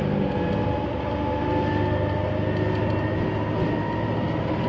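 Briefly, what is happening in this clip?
Inside a moving city bus: steady engine and road noise with a whine that slowly rises in pitch as the bus picks up speed.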